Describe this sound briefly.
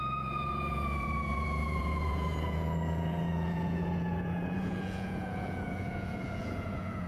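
Fire engine's siren wailing in long cycles.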